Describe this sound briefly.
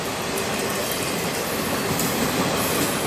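Freight train of autorack cars rolling past a level crossing: a steady rumble of wheels on the rails, with high-pitched wheel squeals.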